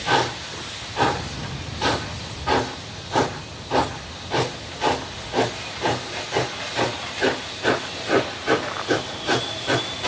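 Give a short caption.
DSB class F steam tank locomotive No. 654 pulling away with its train.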